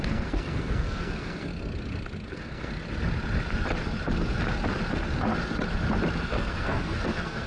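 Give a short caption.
Santa Cruz Bronson mountain bike descending a rough trail: the tyres and the frame, chain and parts of the bike clatter constantly with irregular knocks and rattles over the ground, with a steady high-pitched buzz running underneath at times.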